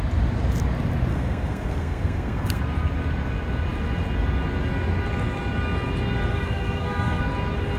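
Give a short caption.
Steady low rumble of outdoor vehicle traffic.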